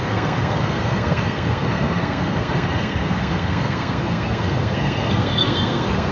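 Diesel-electric locomotive hauling empty fuel tank wagons, its engine and wheels giving a steady low rumble as the train rolls slowly through the station. Faint high squeaks come in about four and a half to five and a half seconds in.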